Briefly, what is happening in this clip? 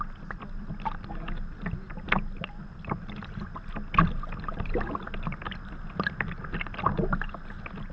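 Sea kayak being paddled: paddle blades splash into the water at each stroke, and water washes and slaps along the hull right beside the microphone.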